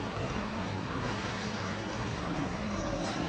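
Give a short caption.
Steady rumbling background of a busy railway station platform hall, with faint clicks of footsteps and rolling suitcases.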